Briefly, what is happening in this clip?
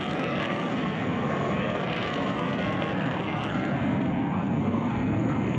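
A Mirage 2000-9 fighter's single M53-P2 jet engine, loud and steady as the jet flies past, its tone sweeping and falling.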